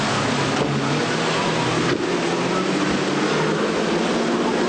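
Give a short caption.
Quad outboard engines of a center-console boat running at speed through rough water, a steady engine drone over the rush of spray and waves.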